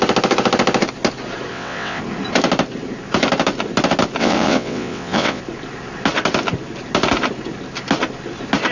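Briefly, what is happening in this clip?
Gunfire from M16-type rifles and machine guns.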